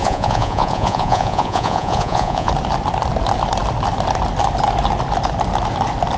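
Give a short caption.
Shod hooves of a mounted troop of Life Guards' horses clip-clopping on the road, many hooves at once in a dense, irregular clatter.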